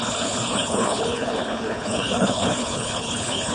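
Arrma Granite Voltage electric RC monster truck driving across grass, its brushed electric motor whining under a steady hiss.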